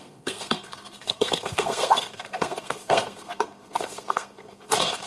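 Hands handling white cardboard packaging: irregular small clicks, taps and rustles, with a sharper knock about five seconds in.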